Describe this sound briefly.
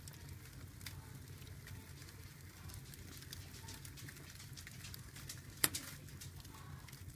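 Cardboard and logs burning in an open fireplace: a steady low rumble of the flames with scattered small crackles.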